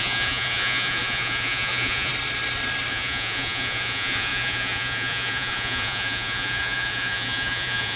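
Hand-held hair dryer blowing steadily, with a thin whine that stops shortly before the end.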